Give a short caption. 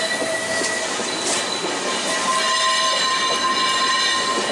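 Manx Electric Railway tram running on tightly curved track, its wheels squealing on the rails in thin high tones that come and go and shift in pitch, over a continuous rumble of wheels on rail.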